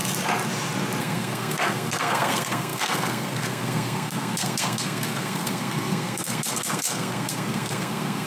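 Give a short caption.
Chicken feet sizzling over a charcoal grill, with scattered sharp crackles and pops over a steady low hum.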